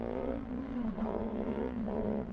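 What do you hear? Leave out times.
A 2017 Suzuki GSX-R1000's inline-four engine under way.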